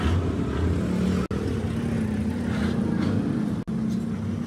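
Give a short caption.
A heavy vehicle's engine running in short edited clips.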